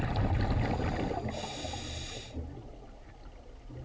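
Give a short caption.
Underwater sound of a scuba diver breathing through a regulator.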